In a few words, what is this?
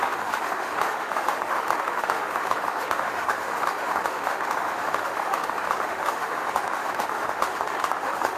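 applause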